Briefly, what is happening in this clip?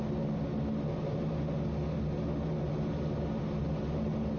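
Turboprop airliner's engines and propellers running at a steady, even pitch, heard from inside the cabin during the rollout and taxi after landing.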